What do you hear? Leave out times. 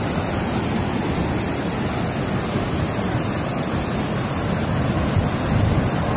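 Steady rushing of a waterfall and the whitewater stream below it, growing louder as the falls come nearer.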